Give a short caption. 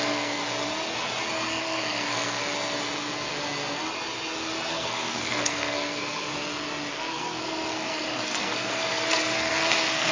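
HART upright vacuum cleaner running on carpet, its motor hum dipping and rising slightly as it is pushed back and forth.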